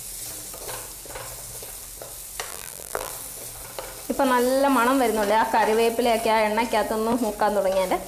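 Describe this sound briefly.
Dried fish, shallots and curry leaves sizzling in oil in a black pan while a wooden spatula stirs and scrapes them round.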